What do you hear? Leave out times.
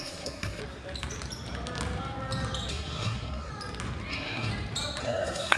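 A basketball bouncing on a hardwood gym court during play, with repeated sharp bounces throughout. Indistinct voices of players and spectators carry in the gym.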